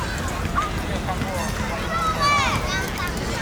Erchong Floodway, New Taipei City - Holiday in the Park
Dog, kids, basketball, Aircraft flying through, Rode NT4+Zoom H4n
New Taipei City, Taiwan, 12 February 2012